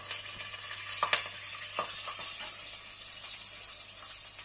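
A batter-coated prawn sizzling in hot sunflower oil, the hiss starting as it drops in and slowly weakening, with a few light clicks partway through.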